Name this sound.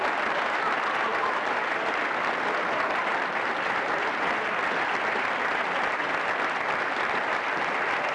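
applause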